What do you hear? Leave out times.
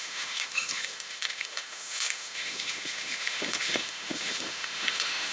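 Wooden spoon stirring in a stainless steel saucepan of hot sodium hydroxide solution, with scattered sharp clicks and knocks of the spoon against the pan over a faint hiss.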